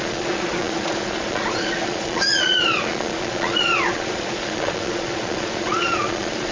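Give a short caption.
Two-week-old kittens mewing.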